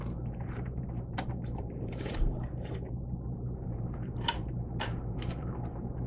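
Rustling and handling of a stitched canvas-and-clear-vinyl panel at a sewing machine, with a few scattered small clicks and taps, over a steady low hum.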